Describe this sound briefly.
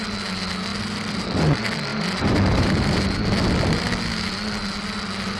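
SK450KK2 quadcopter's electric motors and propellers running steadily, heard from its onboard camera: a steady buzzing hum with a higher whine, the pitch shifting slightly with throttle. Several louder stretches of rushing noise come and go as it flies.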